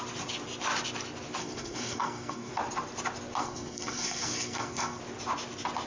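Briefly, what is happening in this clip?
A small dog sniffing and nosing at a plastic treat-puzzle toy. Its sliding plastic blocks give irregular short clicks and taps, several in a row at a time, as the dog pushes them to uncover treats.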